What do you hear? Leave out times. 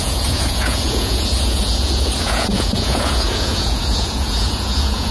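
Outdoor field ambience: a steady high insect chirring over a low background rumble, with a few faint rustles of peanut plants.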